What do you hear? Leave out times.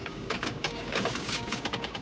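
Camper van rolling slowly across a gravel desert lot: many small crackles and pops of tyres on stones over the low rumble of the engine and cab.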